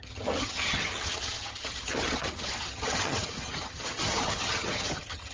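Plastic packaging crinkling and rustling as a package is unwrapped by hand, with two sharp rips about one and a half and two and a half seconds in.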